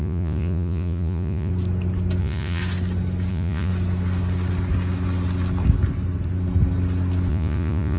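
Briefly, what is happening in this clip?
A steady low mechanical hum runs throughout and is the loudest sound. Over it come faint clicks and smacks of a cat chewing raw fish.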